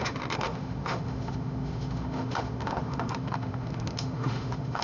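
Light, irregular plastic clicks and taps as a hard-plastic Honey Bee Acres toy van and its parts are handled and worked, with a couple of sharper clicks in the second half.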